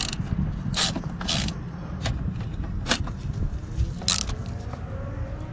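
Hand socket ratchet on a long extension clicking in about five short bursts as the handle is swung back and forth, undoing the bolt on the oil filter housing lid.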